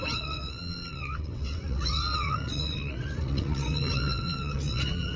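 Kittens mewing over and over, high thin cries coming about once a second, while they climb and beg for a treat held above them.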